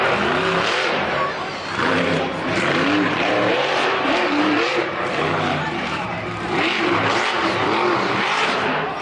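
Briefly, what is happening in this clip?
Captain America monster truck's engine revving hard, its pitch rising and falling again and again as the truck is driven around and launched off jumps, with loud crowd noise underneath.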